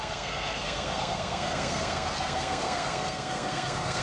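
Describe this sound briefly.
Two BNSF diesel locomotives at the head of a coal train passing close by.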